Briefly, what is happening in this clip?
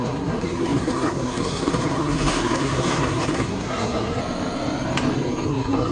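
Handheld kitchen blowtorch burning with a steady hiss as it sears a tuna steak in a pan.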